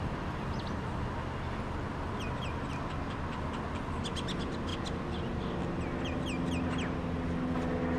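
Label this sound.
tram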